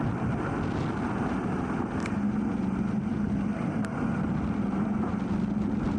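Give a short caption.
Steady wind and road rumble on a bicycle's handlebar-mounted camera microphone while riding, with a constant low hum.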